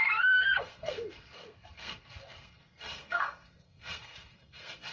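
A person's high-pitched scream, under a second long, that drops in pitch as it cuts off. Faint short scuffing noises follow, with a brief vocal sound about three seconds in.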